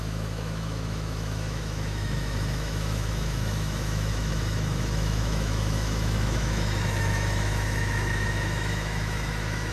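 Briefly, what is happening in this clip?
John Deere 318 garden tractor's air-cooled Onan two-cylinder engine running steadily under load, driving a front-mounted snowblower through heavy wet snow.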